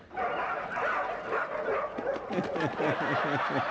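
Several puppies yapping and barking together, starting suddenly about a third of a second in, with a man chuckling over them near the end.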